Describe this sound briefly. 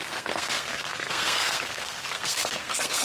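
Rain falling on the fabric of a Helsport Varanger Dome tent shelter: a dense, steady patter of drops.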